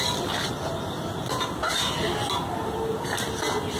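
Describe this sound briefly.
Metal ladle stirring thick dal in a metal kadhai, scraping and knocking against the pan in about eight irregular clinks.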